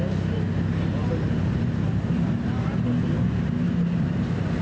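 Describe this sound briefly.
Busy street ambience: a steady low engine rumble from traffic, with passers-by talking.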